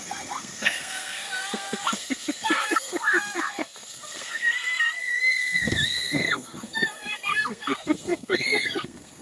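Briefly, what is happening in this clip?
Children's high-pitched voices shouting and squealing.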